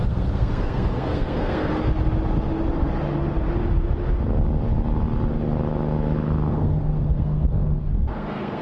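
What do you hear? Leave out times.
Diesel engine of a bonneted semi-truck towing a bulk tanker trailer, running loud as it comes round a bend and passes close by, its pitch rising and falling.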